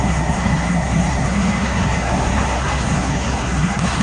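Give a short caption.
Radio-controlled hydraulic excavator working. Its electric pump and motors give a steady low hum with a whine above it, and the whine dips and rises in pitch as the arm moves.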